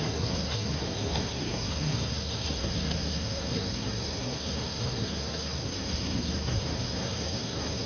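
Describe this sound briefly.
Steady high-pitched chirring of field insects in the grass.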